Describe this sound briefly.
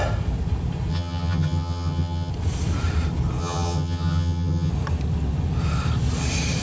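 A MARC commuter train's diesel locomotive running with a low, steady rumble as the train rolls slowly past.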